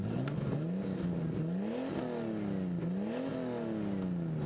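Nissan Skyline R34 GT-R's twin-turbo straight-six revved from idle through an aftermarket exhaust. The pitch climbs, dips, then rises to two peaks about two and three and a half seconds in. It falls slowly back to a steady idle near the end.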